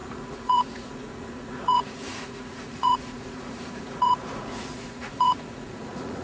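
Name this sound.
heart monitor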